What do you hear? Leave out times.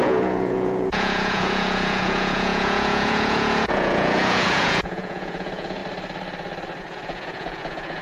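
Motorcycle and car engines running at speed, with the engine sound jumping abruptly in pitch and level several times.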